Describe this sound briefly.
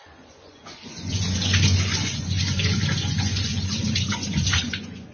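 Kitchen tap running, the water splashing over a tomato being rinsed by hand and into a stainless steel sink.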